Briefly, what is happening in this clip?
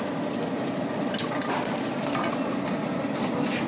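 Plastic plate-making machinery running.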